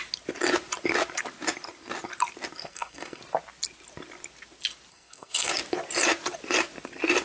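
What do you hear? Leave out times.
Close-miked eating of sauced chicken wings and celery with dip: wet chewing, biting and crunching.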